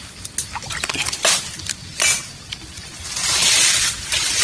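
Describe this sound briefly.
Shallow muddy water sloshing and splashing.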